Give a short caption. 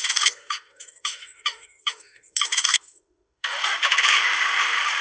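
Small metal chain clinking and rattling in a series of short clinks as it is hooked onto a miniature toy tractor.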